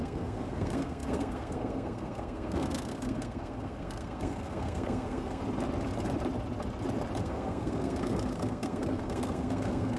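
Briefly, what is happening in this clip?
2011 Yamaha G29 golf cart driving along, its motor running steadily, with tyres crunching on gravel and the cart rattling over bumps through roughly the first two thirds.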